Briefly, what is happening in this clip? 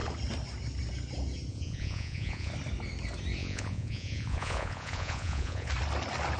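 Footsteps wading and splashing through shallow lake water over a steady low wind rumble on the microphone.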